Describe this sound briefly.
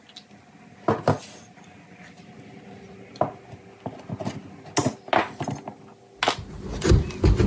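Scattered clinks and knocks of metal brake caliper parts and pads being handled and set down on a wooden workbench.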